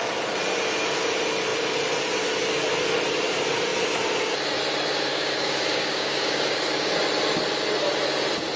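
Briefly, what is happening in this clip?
Angle grinder cutting the steel underbody of a van's body shell: a steady motor whine over a grinding hiss.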